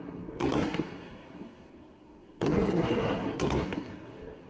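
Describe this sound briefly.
Flashing Fireworks 'One Mad Brother' 500-gram firework cake firing aerial shells.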